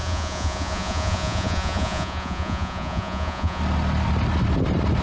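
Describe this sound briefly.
Caterpillar 7.2-litre diesel of a 2002 Ford F750 dump truck idling steadily, with a steady high whine over the low engine note.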